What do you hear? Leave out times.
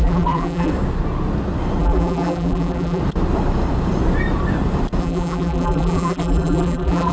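Heard from inside the carriage of a diesel railcar running along the line: a steady rumble of wheels on the rails with a low engine drone underneath, and a few brief high wheel squeaks scattered through.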